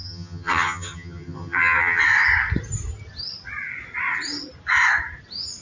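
Crows cawing: a string of harsh, rasping caws, with smaller birds chirping thinly in between.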